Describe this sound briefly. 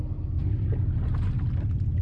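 Sportfishing boat's engine running with a steady low rumble, over small splashes and ticks of water and a dip net working in the live bait tank.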